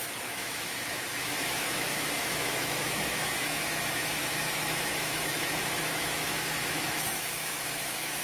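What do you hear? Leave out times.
Large vertical band saw running and ripping a log lengthwise: a steady machine drone under a hissing cut that grows louder and softer several times as the log is fed through.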